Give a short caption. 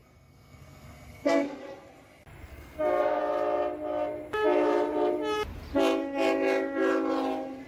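Queensland tilt train sounding its country horn over and over.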